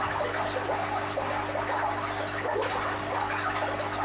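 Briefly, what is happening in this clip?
Aquarium filter running: water trickling and bubbling steadily, with a constant low electrical hum from the pump motor.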